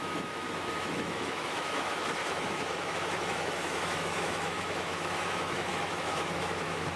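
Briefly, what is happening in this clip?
Maxxi Bimo X 2.0 rice combine harvester running steadily while harvesting: a constant low engine drone over the noise of the threshing machinery.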